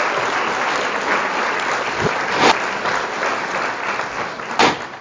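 Applause: a steady patter of many hands clapping that fades out at the very end, with two loud sharp knocks, one about halfway through and one near the end.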